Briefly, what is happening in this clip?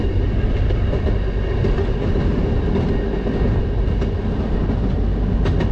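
Railroad motorcar (track speeder) running along the rails: a steady mechanical drone with a heavy low rumble, and now and then a sharp click as the wheels pass over rail joints.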